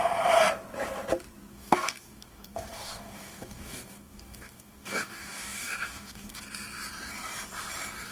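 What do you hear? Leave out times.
Cardboard gift box being opened, its lid sliding off with a scraping rub and a short falling squeak.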